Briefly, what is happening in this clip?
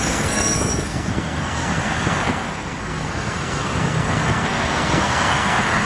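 Heavy road traffic on a busy multi-lane city avenue.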